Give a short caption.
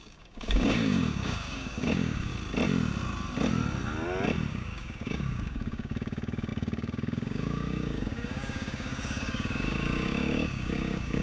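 Motocross bike engine heard from on board, pulling away in a quick series of rising revs as it shifts up.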